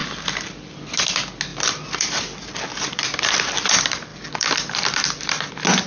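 Plastic packaging of a piston ring set crinkling in irregular bursts as gloved hands handle the packet.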